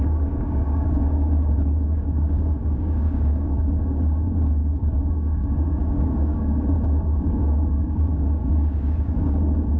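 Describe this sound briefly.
Steady rumble of wind and road noise on an action camera mounted on a moving road bike, with no letup.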